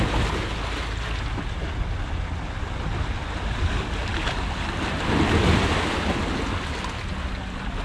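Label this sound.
sea waves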